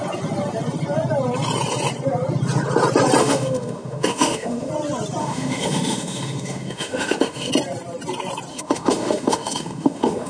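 Dry cat kibble being scattered onto a wooden bench: a few short sharp clicks and ticks, bunched together near the end, over indistinct talking in the background.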